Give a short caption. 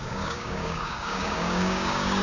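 Steel Fresno trowel blade sliding back and forth over fresh, stiffening concrete, a continuous scraping swish as the surface is sealed.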